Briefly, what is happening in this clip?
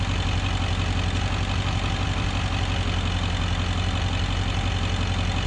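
A few light clicks.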